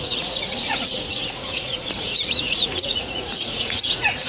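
Chicks peeping: many short, high-pitched cheeps in quick, irregular succession.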